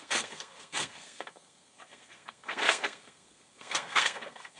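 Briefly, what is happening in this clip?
Rustling and crinkling handling noise with scattered clicks and taps, coming and going in irregular bursts.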